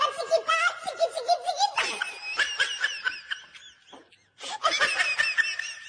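Laughter in repeated bursts, with a higher-pitched stretch of laughing in the middle and a brief break about three and a half seconds in.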